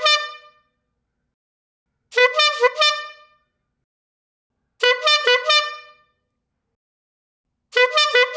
Sound effects > Objects / House appliances
Honking a bulb horn various times. It was on a bicycle but also sounds like a horn a clown might use.